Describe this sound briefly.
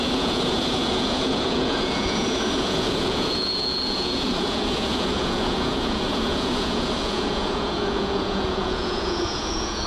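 Electric metro trains at a station platform.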